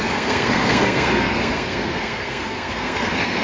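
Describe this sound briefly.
Express train of LHB passenger coaches running past at speed: a continuous rush and rumble of wheels on rail with some clickety-clack, swelling and easing as the coaches go by.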